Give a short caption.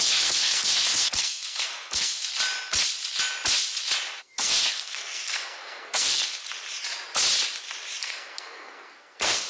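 Kel-Tec CMR-30 semi-automatic rifle firing .22 WMR (22 Magnum) rounds.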